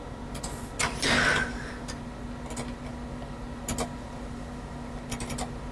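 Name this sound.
mouse click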